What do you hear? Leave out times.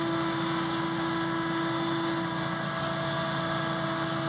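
SCAG Windstorm stand-on debris blower running, its engine and fan making a steady drone with a constant tone as it blows leaves and light snow across a lawn.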